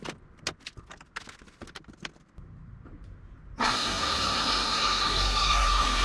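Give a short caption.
Handling of aluminium parts and clamps: a run of irregular clicks, knocks and clatter as a piece is clamped into position.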